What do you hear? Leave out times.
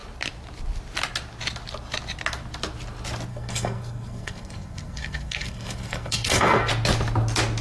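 Hand tools and a steel parking brake cable end clicking and clinking as they are worked with pliers.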